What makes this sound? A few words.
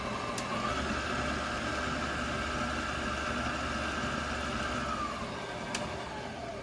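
stand mixer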